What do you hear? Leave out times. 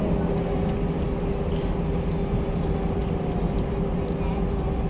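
Airbus A319 cabin noise while taxiing, heard from a window seat by the wing. The jet engines are at taxi power, giving a steady low rumble with an even hum and a steady mid-pitched tone.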